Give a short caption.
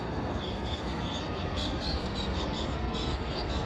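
A large flock of brown-eared bulbuls calling in flight.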